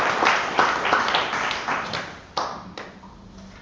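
A small audience clapping, the applause dying away about two and a half seconds in with a last few single claps.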